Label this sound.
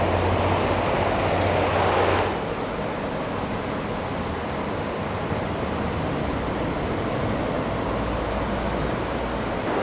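ambient noise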